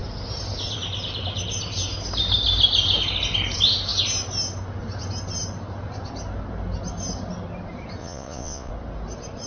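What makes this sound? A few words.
bird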